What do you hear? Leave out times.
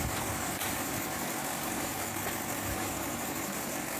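Steady low mechanical hum, like an idling engine.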